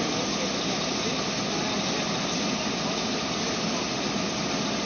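Steady industrial machinery noise in a welding shop: a continuous broad hiss over a low hum, holding an even level with no breaks.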